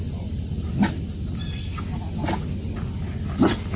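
A boxer dog giving three short, low barks, spaced a second or more apart, the last the loudest.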